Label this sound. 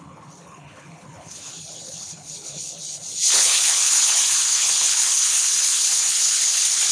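pouring water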